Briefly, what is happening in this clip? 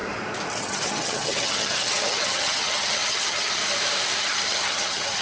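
Scattered knocks, clicks and handling noises.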